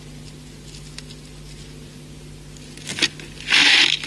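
Beads strung on fishing line being handled: a few small clicks about three seconds in, then a brief loud rustle and clatter of the beads, over a faint steady hum.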